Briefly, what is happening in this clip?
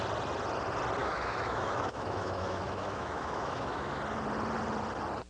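Steady engine-like drone.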